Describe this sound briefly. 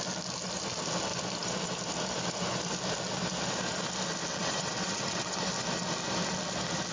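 Buns frying in hot oil in a pan on an induction cooktop: a steady sizzle over the hob's steady hum, with a wooden spatula turning the buns.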